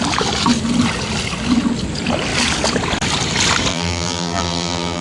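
Shallow water splashing and trickling as a hand moves in it, with a couple of sharp clicks.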